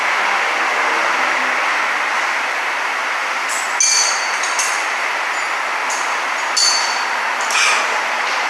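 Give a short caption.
Metal hand tools clinking and knocking on the underside of a minivan during a wheel alignment.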